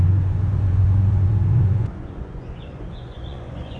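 A steady low hum stops suddenly about halfway through. Faint high chirps, like small birds, follow over a quiet background.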